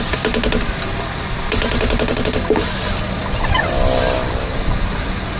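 Buildskill BBPSD10RE cordless screwdriver drill backing screws out of a home-theatre speaker cabinet: two short bursts of rapid, even clicking at about ten a second, each under a second long.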